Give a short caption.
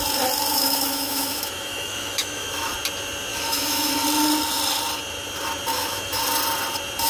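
Ebony spinning on a wood lathe being cut with a hand-held gouge: hissing, scraping cuts in repeated short passes over a faint steady machine hum.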